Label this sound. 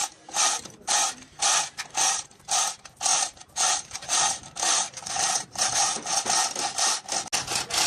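hand tool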